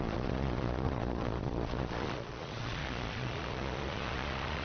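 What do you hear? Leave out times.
Freefall wind rushing loudly and steadily over a skydiver's camera microphone, dipping briefly a few times.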